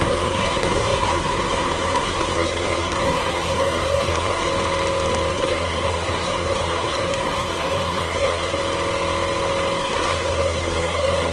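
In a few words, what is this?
aircraft engine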